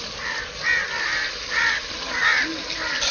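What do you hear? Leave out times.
Raw meat going into a steel pot of hot curry masala over a wood fire, sizzling.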